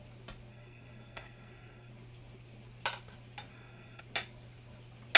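A metal spatula clicking and scraping against a glass baking dish and a plate as meatloaf is cut and served: a few light ticks, then two sharper clinks near the end. A steady low hum runs underneath.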